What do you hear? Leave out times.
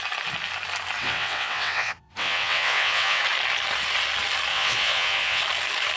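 Radish greens, potatoes and onion sizzling in hot oil in a metal kadai, stirred with a metal ladle that scrapes and clinks against the pan.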